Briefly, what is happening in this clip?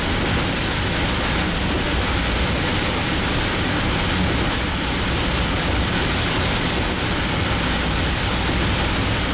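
Steady noise of a Metro-North M2 electric multiple-unit train running along the line, heard from on board: wheel-on-rail rumble and hiss, unbroken throughout.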